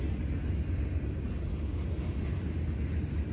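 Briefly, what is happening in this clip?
Freight cars of a manifest freight train rolling past at close range: a loud, steady rumble of steel wheels on the rails.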